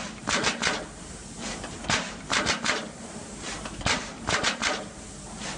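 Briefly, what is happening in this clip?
Through-hole auto insertion machine for PCB assembly running its cycle.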